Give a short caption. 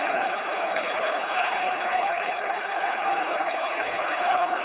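Handball bouncing on the wooden court of an echoing sports hall, with thuds of play, under constant overlapping voices of players and spectators.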